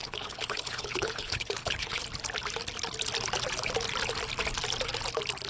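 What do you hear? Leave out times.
Steady stream of water pouring from a hollow log spout and splashing into a still pool below.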